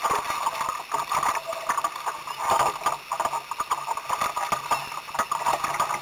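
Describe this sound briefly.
Water splashing and slapping against the hull of a 1962 Sunfish sailboat under way: a continuous uneven wash broken by many small slaps.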